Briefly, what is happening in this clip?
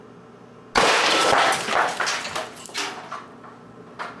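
A CO2 air cannon shot: a 900-grain hard-cast lead slug strikes a high-voltage capacitor target set against steel backstop plates.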